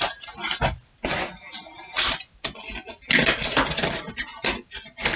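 Small collectible blind pack's wrapper being crinkled and torn open by hand: irregular rustles and crackles, with one louder crackle about one and a half seconds in.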